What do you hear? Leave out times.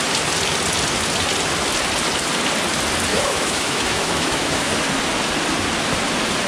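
Water falling in heavy drops onto wet shale and a stone path, a steady spattering hiss like a downpour.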